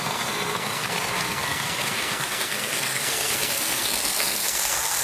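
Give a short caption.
Märklin model trains running on the layout's metal track: a steady mechanical rattle of wheels and small electric motors, with a low hum underneath.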